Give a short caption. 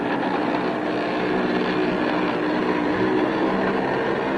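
Engine of a small motorised watercraft running steadily at an even speed.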